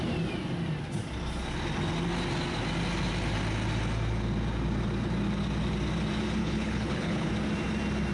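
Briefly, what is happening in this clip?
Volvo FH13 480 truck's diesel engine heard from inside the cab, running steadily at low speed, its pitch stepping and gliding up and down as the truck moves off and turns.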